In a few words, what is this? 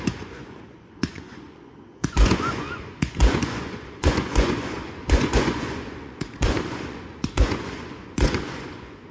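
fireworks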